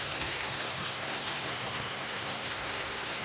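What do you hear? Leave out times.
Steady hard rain falling on trees and ground, an even hiss.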